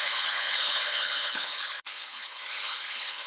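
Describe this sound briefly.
Electric angle grinder with a sanding disc running and sanding a wooden knife handle: a steady motor whine with gritty abrasive noise, its pitch dipping and recovering as the disc is pressed into the wood. The sound breaks off abruptly and resumes a few times.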